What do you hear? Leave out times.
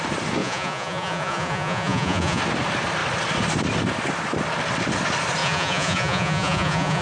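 Rice combine harvester running steadily as it cuts paddy, its engine and machinery making a continuous noise.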